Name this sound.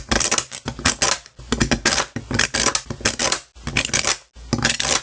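magnet balls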